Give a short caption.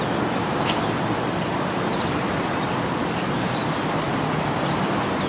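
Steady outdoor ambience.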